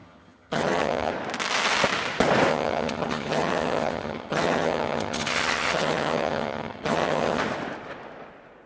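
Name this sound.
fireworks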